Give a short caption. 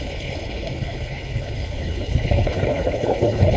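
Muffled underwater sound heard through a camera's waterproof housing.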